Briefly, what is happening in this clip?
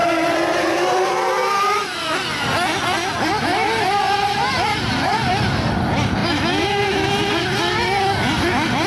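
Several 1/8-scale nitro buggies' small .21 glow engines revving as they race round a dirt track. Many overlapping engine notes rise and fall constantly as the drivers throttle on and off.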